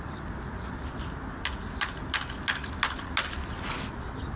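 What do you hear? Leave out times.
Flint spark igniter being struck at the top of an exothermic welding mould to light the weld charge on a copper wire joint.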